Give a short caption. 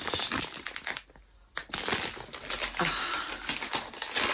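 Clear plastic bag of wax melts crinkling and rustling in irregular crackles as it is handled.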